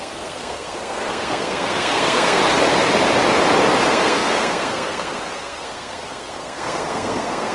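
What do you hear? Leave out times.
Small sea waves breaking and washing up a sandy beach.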